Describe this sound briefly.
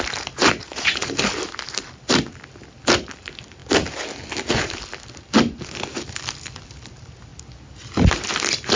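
Thick slime studded with foam beads being pressed and pulled by hand, giving irregular sharp pops and crackles with softer sticky crackling between them.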